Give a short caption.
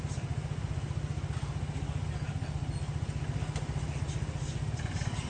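A steady low mechanical rumble, like a small engine running, with faint scrapes and clicks now and then from a hand peeler stripping the rind off a stalk of sugar cane.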